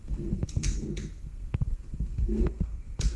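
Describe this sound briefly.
A metal pick prying the old O-ring out of the groove in the plastic housing of a Dosatron D9 dosing pump.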